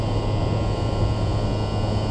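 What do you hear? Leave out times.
Radio-controlled model airplane's motor and propeller, heard up close from the onboard camera, running at steady high throttle in flight.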